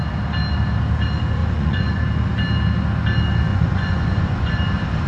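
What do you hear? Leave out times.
Diesel locomotive air horn sounding the grade-crossing signal, a chord of several notes.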